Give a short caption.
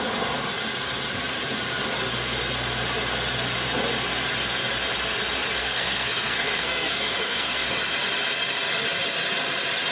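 Narrow-gauge steam locomotive Countess, a GWR No. 823 0-6-0 tank engine, hissing steam as it runs slowly up close. The hiss grows steadily louder as it draws alongside, over a low rumble.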